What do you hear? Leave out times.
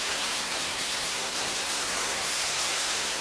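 Loud wind noise rushing and buffeting over a helmet-mounted camera's microphone on a moving motorcycle.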